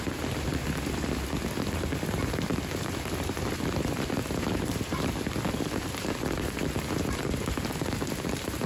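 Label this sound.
rain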